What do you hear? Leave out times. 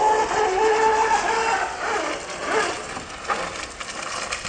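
Electric RC boat outboard, a 4S 3660 motor, whining as the boat runs back in after a hard run.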